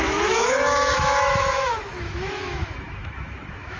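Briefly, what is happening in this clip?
Emax QAV250 quadcopter's four MT2204 2300KV brushless motors with Gemfan 6x3 propellers, whining in flight.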